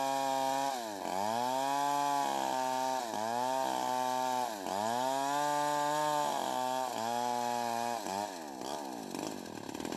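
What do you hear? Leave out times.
Stihl 070 two-stroke chainsaw ripping lengthwise through a trembesi (rain tree) log.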